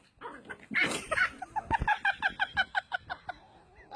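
An animal's rapid run of short, high-pitched calls, about seven a second, with a noisy burst just before it and a few sharp clicks near the end.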